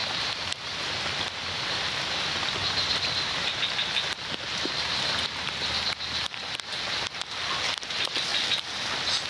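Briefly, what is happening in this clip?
Steady rain falling on pond water and leaves.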